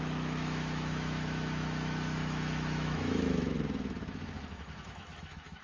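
Troy-Bilt XP 7000-watt portable generator's engine running steadily on propane through a newly fitted conversion kit. About three seconds in it is switched off, and it winds down in falling pitch to a stop.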